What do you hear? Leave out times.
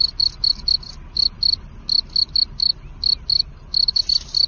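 Field cricket chirping.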